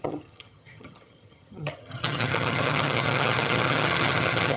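Elgin Decora electric sewing machine sewing a seam: after a couple of brief handling sounds, the motor starts about two seconds in and runs at a steady speed with a constant hum for about two and a half seconds, then stops abruptly. It is running freely and no longer stiff, now that thread caught in the shuttle has been removed.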